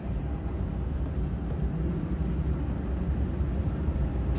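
Steady city street noise: a low, even rumble with no distinct events.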